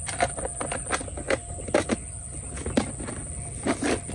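Fishing tackle being handled: irregular small clicks and knocks, the sharpest about three seconds in.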